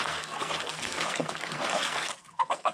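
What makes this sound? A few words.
chickens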